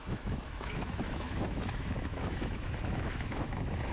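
Wind buffeting the microphone and mountain-bike tyres rumbling over a dirt trail at speed: a steady, loud low rush with constant fine chatter from the bike on the rough ground.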